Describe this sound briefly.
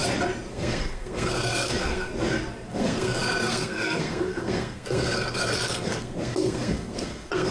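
Scissors cutting through doubled fabric along a curved line.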